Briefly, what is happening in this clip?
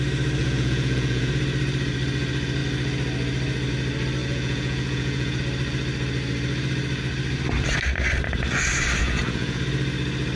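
Kawasaki sport motorcycle engine idling steadily.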